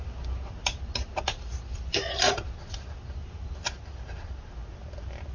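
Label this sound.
tool handling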